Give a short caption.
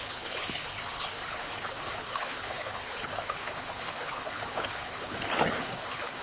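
Fast, rocky river water rushing steadily over stones, under a steady low hum.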